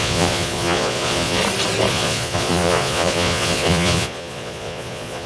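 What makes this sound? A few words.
frying garlic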